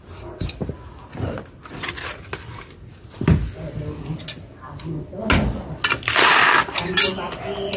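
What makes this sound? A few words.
coconut husk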